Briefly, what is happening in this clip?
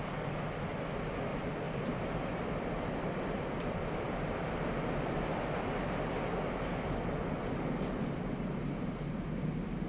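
Nagoya Municipal Subway 5050 series train running between stations in a tunnel, heard inside the car: a steady roar of wheels on rail and running gear, holding level throughout.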